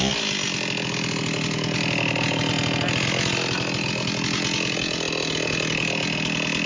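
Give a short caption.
Two-stroke chainsaw running near idle, revved up and back down several times.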